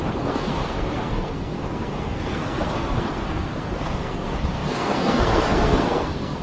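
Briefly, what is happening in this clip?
Small sea waves washing up on a sandy beach.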